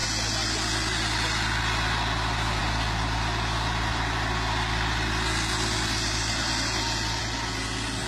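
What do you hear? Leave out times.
Kubota 3-ton zero-tail-swing mini excavator's diesel engine running steadily while it digs.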